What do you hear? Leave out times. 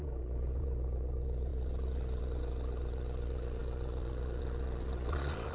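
Alfa Romeo Giulia QV's 2.9-litre twin-turbo V6 heard at its stock exhaust tailpipes while driving, the revs rising and dropping several times.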